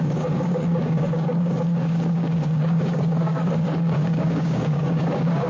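A vehicle engine running steadily, a constant low drone with noise over it.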